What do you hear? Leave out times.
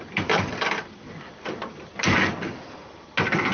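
Steel bed springs being cut and worked loose from an old cast iron bed frame with a hand tool: irregular metallic clicks, clanks and rattles.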